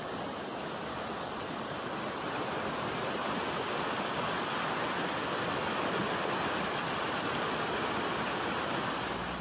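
Fast-flowing floodwater of a creek in spate, a steady rushing of water. Near the end a utility vehicle's engine begins to be heard under it.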